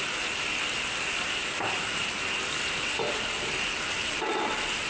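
Braised roast duck pieces sizzling and bubbling in a wok of sauce, a steady hiss. Three short knocks break in, the loudest about four and a half seconds in.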